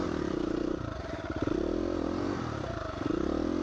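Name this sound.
dirt bike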